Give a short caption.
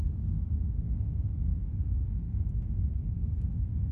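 Steady low rumble of engine and airflow noise heard inside the cabin of an Airbus A320-232 with IAE V2500 engines, descending on approach.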